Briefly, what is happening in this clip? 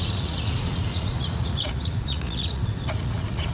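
Small birds chirping and twittering in short scattered calls.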